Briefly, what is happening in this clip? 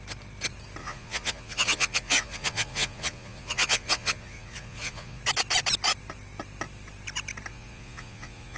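Blue tit nestlings shuffling about in a wooden nest box: scattered short scratching and rustling sounds of the chicks moving on the nest material and wood.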